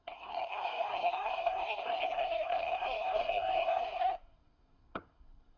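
Unglazed foot of a fired stoneware mug being ground against another fired pot, a steady gritty scrape of about four seconds that stops abruptly. This smooths the rough, untrimmed bottom. Two light knocks follow near the end as the mugs are set down.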